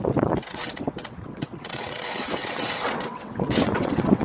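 Sailboat deck hardware working a line: a high whir carrying two steady high tones for about a second and a half. Wind buffets the microphone before and after.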